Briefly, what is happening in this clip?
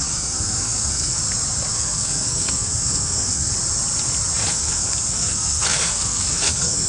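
Steady high-pitched chorus of insects, with a few faint, short clicks scattered through it.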